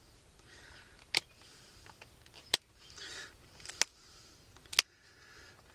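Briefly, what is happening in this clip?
Flint arrowhead being pressure-flaked with an antler tine.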